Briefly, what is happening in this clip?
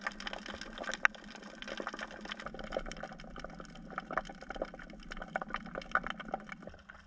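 Underwater sound picked up by a submerged camera while snorkeling: steady water noise full of fine crackling clicks.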